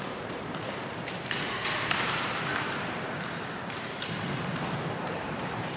Av. Santos Costa, Pedroso, Portugal - hockey warm-up
stereo recording using an H4 zoom recorder, made inside a hockey rink, during the warm-up period.